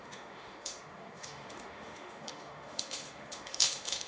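Small plastic bag of pickles being handled and opened by hand: scattered crinkles and crackles of thin plastic, the loudest about three and a half seconds in.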